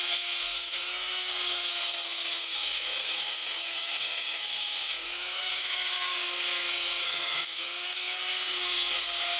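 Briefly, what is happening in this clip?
Angle grinder running with a steady whine, its disc grinding steel angle iron down to clean bare metal ready for welding. The grinding hiss drops out briefly several times as the disc comes off the steel, while the motor whine carries on.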